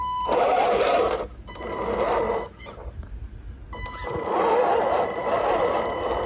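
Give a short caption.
Electric motor and gear drivetrain of an RC Toyota pickup crawler whining in bursts of throttle as it drives through mud. It stops briefly a few times, and a thin high steady whine sits underneath.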